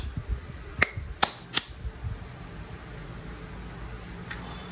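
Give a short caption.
Candy-coated chocolates rattling and clicking against hard plastic cups as they are poured and shaken.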